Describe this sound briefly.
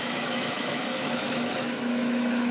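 Wood lathe running with a steady hum while a hand-held turning chisel shaves the spinning wooden spindle.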